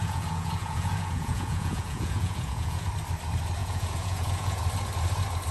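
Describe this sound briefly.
1968 Pontiac GTO's V8 engine running at a steady pace.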